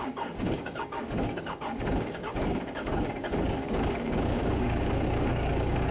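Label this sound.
skid steer engine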